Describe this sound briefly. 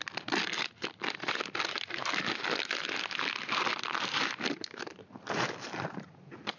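Thin plastic meat packaging crinkling and crackling as it is handled and opened by hand, in irregular bursts of sharp crackles.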